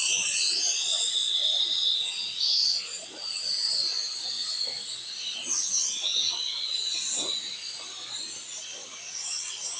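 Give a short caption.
A chorus of insects calling, a shrill high-pitched trilling in several wavering layers, with faint light ticks and taps beneath it.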